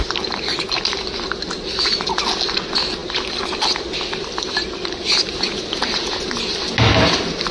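Scattered light taps and clicks of movement and handling in a small room, with one loud thump about six and a half seconds in.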